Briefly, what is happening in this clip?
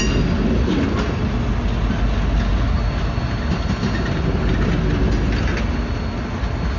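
Norfolk Southern passenger cars rolling past at speed, their wheels rumbling and clacking over the rail joints.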